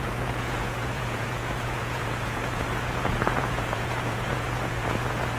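Steady hiss and low hum of an old optical film soundtrack between narration lines, with a few faint clicks and crackles from about three seconds in.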